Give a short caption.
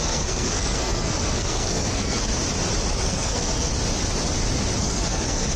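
Fast-flowing mountain water rushing: a steady, even noise with no breaks.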